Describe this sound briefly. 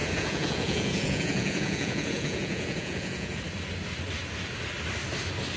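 A mixed freight train of boxcars, tank cars and covered hoppers rolling past close by, its steel wheels rumbling and clicking steadily on the rails.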